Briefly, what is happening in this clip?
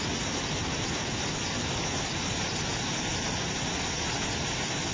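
Steady rushing of creek water flowing over a concrete low-water crossing and spilling off its edge, an even wash of noise with no distinct events.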